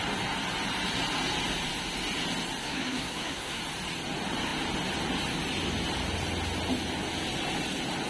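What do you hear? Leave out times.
Steady hiss of water spraying from a hose onto a tractor.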